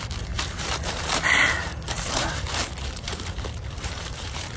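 Crinkling and rustling of mail packaging being handled, a run of short, irregular crackles.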